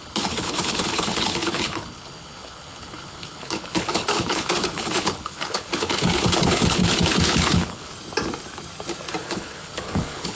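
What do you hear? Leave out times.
Wire whisk beating pancake batter in a stainless steel bowl.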